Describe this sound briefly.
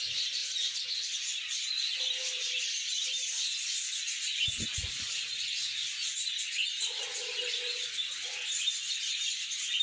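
A flock of budgerigars chattering and chirping continuously as a dense, high twittering.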